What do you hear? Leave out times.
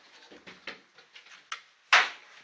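Unpacking noises: white foam packing blocks and a cardboard box rubbing, scraping and rustling against a plastic-wrapped projector, with a few sharp knocks along the way.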